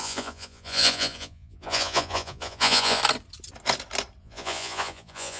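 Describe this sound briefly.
Metal drinking straws clinking and rattling against one another as handfuls are pulled from plastic bins and bunched together: many quick metallic clinks in bursts with short pauses between.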